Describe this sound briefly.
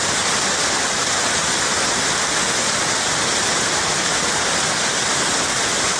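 Whitewater river rapids rushing steadily as a dense, even hiss of water.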